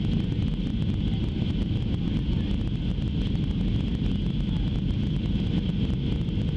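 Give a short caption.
Steady cabin noise inside a Boeing 737-800 airliner in flight: the low rumble of its CFM56-7B turbofan engines and the rush of airflow past the fuselage, with a steady hiss higher up.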